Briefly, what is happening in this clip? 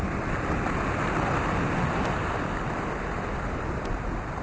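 Wind buffeting a camcorder microphone: a steady low rush with small gusts.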